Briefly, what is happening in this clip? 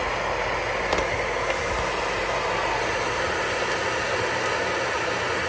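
Steady rushing machinery noise with a few faint clicks.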